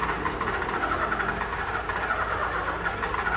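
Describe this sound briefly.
A car's starter solenoid chattering in a rapid run of clicks (the 'tec tec') while the key is held to start, the engine not cranking over: a car with a starting problem that won't start.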